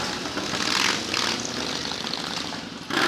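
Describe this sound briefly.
Several motorcycle engines running at a slow parade pace.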